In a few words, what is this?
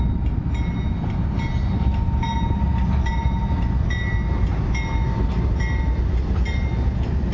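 freight train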